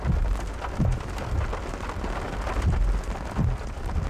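Heavy rain pattering on a car's windshield and roof during a thunderstorm, over a loud low rumble that surges irregularly every half second or so.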